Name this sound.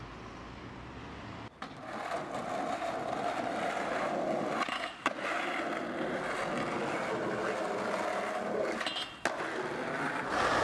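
skateboard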